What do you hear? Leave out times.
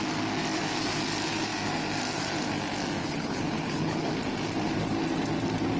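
Several Briggs & Stratton flathead single-cylinder kart engines running at racing speed around a dirt oval, making a steady, overlapping drone.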